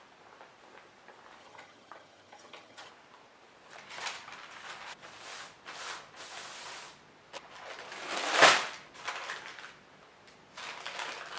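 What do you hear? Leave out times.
Baking parchment paper rustling and crinkling in irregular bursts as it is handled and peeled from a baked sponge cake sheet.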